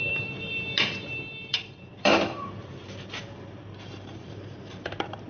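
A metal spoon clinking against a bowl and a plastic divided serving tray as boiled potato pieces are pushed in: a ringing clink at the start, sharp knocks about a half and two seconds in, the second the loudest, then a few light taps.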